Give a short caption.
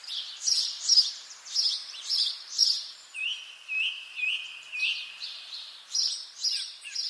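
Songbirds singing in a dense spring chorus, many quick chirps and trills overlapping.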